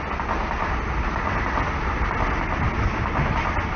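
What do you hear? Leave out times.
Sydney Trains electric suburban train running into a station platform: wheels on rail and traction noise as it comes alongside.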